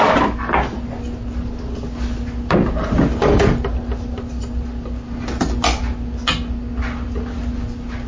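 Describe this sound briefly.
A stainless steel mixing bowl and a plastic tub knocked and set down on a table.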